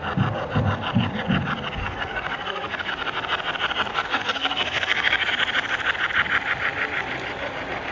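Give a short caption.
HO scale model train, a steam locomotive and boxcars, rolling along the track.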